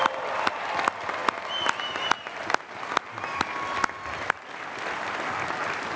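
Audience applauding, with sharp individual claps and a few high cheers. The sharp claps die away about four seconds in, leaving a softer, steady patter.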